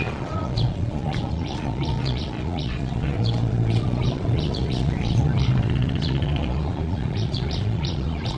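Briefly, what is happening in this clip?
Chickens clucking and small birds chirping.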